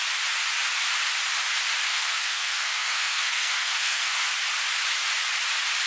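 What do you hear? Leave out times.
Steady sizzling hiss of battered banana slices frying in hot oil in a pan over a gas camp stove.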